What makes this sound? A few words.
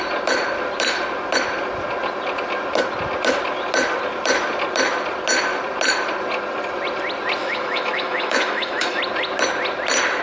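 anvil hammering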